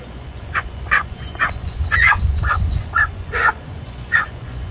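Chickens clucking in short, repeated calls, about two a second at uneven spacing, the loudest a little over two seconds in.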